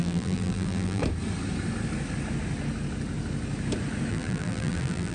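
Chevrolet Silverado pickup's engine idling steadily, with a truck door shutting about a second in and a fainter latch click near four seconds as a door handle is worked.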